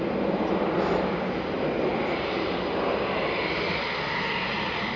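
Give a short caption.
Panavia Tornado's twin Turbo-Union RB199 turbofans running as the jet rolls along the runway: a steady jet roar.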